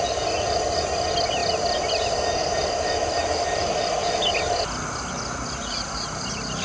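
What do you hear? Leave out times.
Steady, pulsing chorus of insects.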